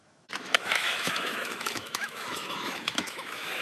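Skateboard wheels rolling on the concrete of a skatepark bowl: a steady rolling noise with scattered clicks and clacks, starting suddenly about half a second in.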